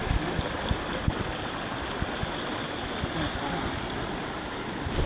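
Steady rush of a fast-flowing, swollen river, with one brief low thump about a second in.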